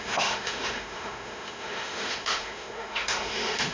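Dogs rustling and tearing at wrapped presents, with a few sharp clicks and knocks: one about half a second in, another around two and a half seconds, and smaller ones near the end.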